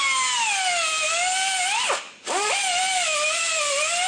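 Air-powered cut-off wheel whining as it cuts through taped braided stainless steel fuel hose; the pitch sags under the load of the cut. It stops briefly about two seconds in, then spins up and cuts again.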